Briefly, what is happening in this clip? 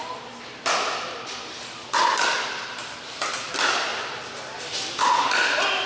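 Pickleball rally.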